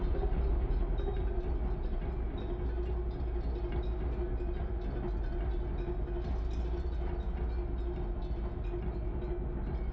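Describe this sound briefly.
Live drum-segment jam over a concert sound system: a continuous deep rumble of drums, heavy in the bass, with a steady droning tone held over it.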